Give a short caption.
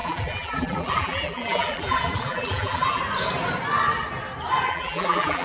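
A basketball dribbled repeatedly on a hardwood gym floor, with players and spectators calling out in the gym throughout.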